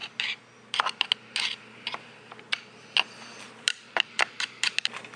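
A metal tool scraping and tapping against the metal saw head of a Stihl pole saw attachment, a quick irregular run of clicks and scrapes, as packed-in gunk is dug out of it.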